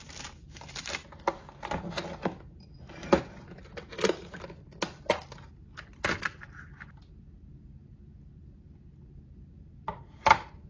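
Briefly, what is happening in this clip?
Kitchen handling sounds: glassware and ice cubes clinking.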